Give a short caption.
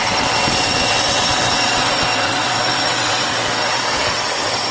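Table saw running with its blade raised up through the sled's wooden backup fence to cut a fresh zero-clearance kerf.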